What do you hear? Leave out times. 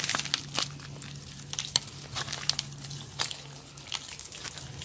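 A tortoise's feet and shell scraping and crunching over gravel, dry leaves and stone, heard as irregular light clicks and crackles over a faint steady low hum.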